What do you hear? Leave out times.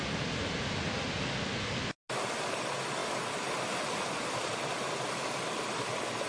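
A large waterfall's heavy flow, a steady rush with a deep low rumble.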